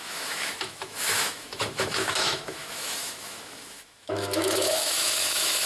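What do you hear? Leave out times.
Belt grinder converted from a 350 W bench grinder running with its abrasive belt, a steady hum and whir.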